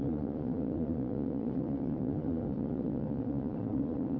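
Steady cabin drone of an Airbus A320-214 in flight, heard from a window seat: the hum of its CFM56 turbofan engines mixed with the rush of air along the fuselage, unchanging throughout.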